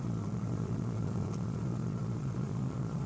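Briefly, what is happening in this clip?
Perodua Axia's engine droning steadily under way, heard inside the cabin over tyre and road noise.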